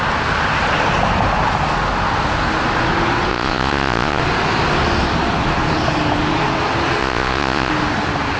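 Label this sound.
siren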